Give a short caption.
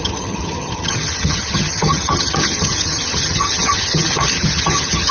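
A few sharp clicks and knocks.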